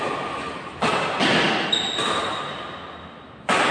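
Doubles badminton rally: rackets striking the shuttlecock, several sharp smacks at uneven intervals that echo in a large hall, with a short high squeak of sneakers on the floor about two seconds in.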